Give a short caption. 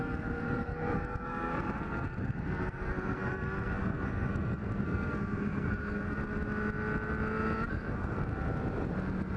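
Kawasaki Z1000 inline-four running through a straight-pipe exhaust with no muffler, under way at highway speed, with wind noise on the microphone.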